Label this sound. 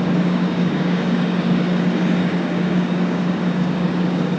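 background drone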